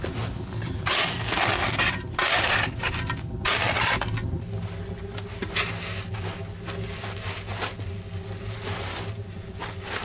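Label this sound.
shovel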